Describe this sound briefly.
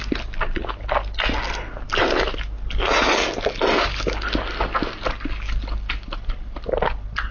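Close-miked eating sounds.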